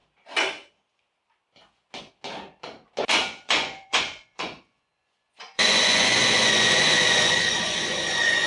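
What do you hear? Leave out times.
Scattered short clanks and knocks of tools and parts.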